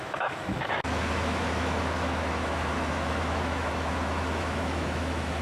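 Vehicle engine running steadily with an even low hum. Two brief loud noises come about half a second and half a second in, just before it.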